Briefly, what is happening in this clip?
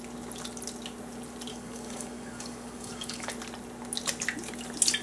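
V8 vegetable juice poured from a 12-ounce can over beef and vegetables in a slow cooker.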